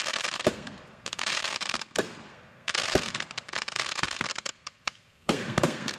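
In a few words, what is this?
firework cake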